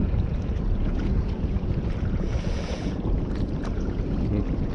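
Wind buffeting the microphone: a steady, uneven low rumble, with a brief hiss a little past halfway.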